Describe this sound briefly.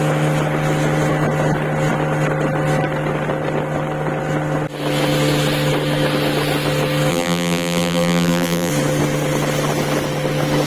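Motorboat engine running at a steady cruising hum, with water rushing and splashing along the hull and wind on the microphone.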